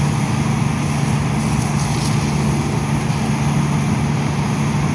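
A steady low hum from a motor running in the background, with no distinct events.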